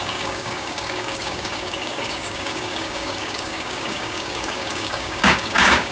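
Thick meat stew simmering in butter on raised heat, a steady faint sizzle. A little past halfway, two sharp knocks come a split second apart.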